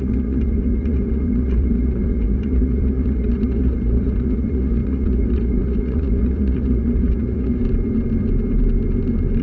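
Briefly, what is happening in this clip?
Scooter running steadily along a street, its motor and the road giving a continuous low rumble.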